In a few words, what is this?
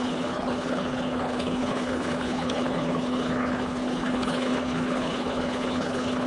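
lawn mower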